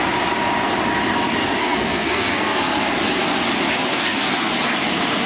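Four-engined Airbus A380 jet airliner in flight overhead, its engines making a steady loud rushing noise. A faint high whine rides on it for the first couple of seconds.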